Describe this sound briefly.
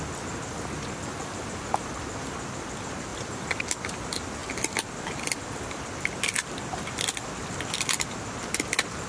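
Light metallic clinks and scrapes of hands eating rice from steel plates and bowls, coming irregularly over a steady background hiss.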